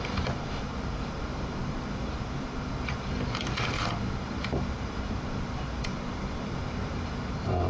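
Scattered clicks of a computer keyboard and mouse over a steady low hum. A quick cluster of keystrokes about halfway through is the loudest.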